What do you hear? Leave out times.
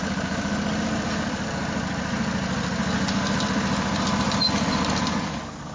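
Small engine of a ride-on 1/8-scale model locomotive running steadily as its freight train rolls past.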